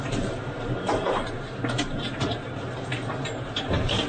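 Standing CDGVAL automated airport shuttle train: a steady low hum from the train, with a few sharp clicks and knocks. The strongest come about a second in and about four seconds in, the second with a low thump.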